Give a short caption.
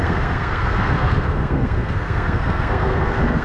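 Ride noise from a Kugoo G-Booster electric scooter: heavy wind buffeting on a microphone mounted by the wheel, over a steady rumble of the tyre on the road. A faint whine rises briefly a few times.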